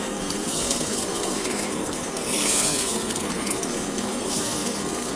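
Dosa batter sizzling softly on a hot nonstick frying pan as it is spread in circles with the back of a steel ladle; the sizzle and scrape swell briefly about two and a half seconds in.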